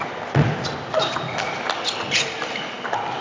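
A table tennis rally: the celluloid-type plastic ball clicks sharply off the rubber-faced bats and the table in quick succession, with one heavier knock about half a second in.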